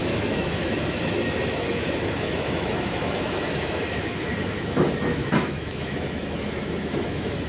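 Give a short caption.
Steady crackling hiss of a stick (SMAW) welding arc laying a fillet weld on steel pipe.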